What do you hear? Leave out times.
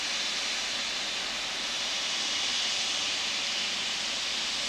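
Jet engine noise from a Boeing 777 freighter being pushed back: a steady, loud hissing roar with a faint high whine, holding level throughout.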